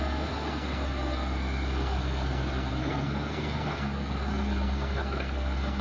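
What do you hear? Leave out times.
Kobelco hydraulic excavator's diesel engine running under load as it digs, lifts and swings its bucket.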